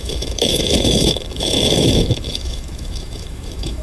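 Plastic zip-top bag crinkling as it is handled and opened, for about a second and a half starting about half a second in, then quieter rustling.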